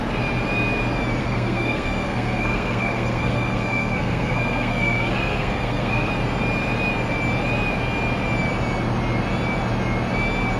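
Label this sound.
street traffic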